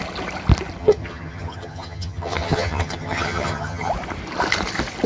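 Choppy lake water splashing against a sea kayak's hull as it is paddled, with two sharp knocks on the hull about half a second in.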